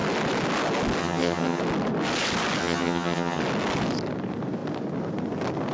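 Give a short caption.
Heavy wind rushing and buffeting over a phone's microphone as it is carried fast through the air on a moving car.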